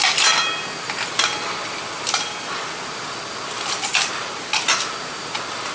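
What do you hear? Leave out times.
Iron steelyard chain links clinking against each other and against a metal pan as the hot chain is moved about in oil for oil bluing.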